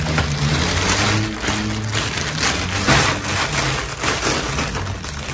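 Packaging crinkling and rustling in irregular bursts as a clothing parcel is struggled open by hand.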